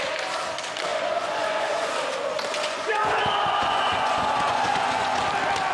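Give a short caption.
Ice hockey game sound from the arena: a steady crowd murmur with sharp clacks of sticks and puck against the ice and boards.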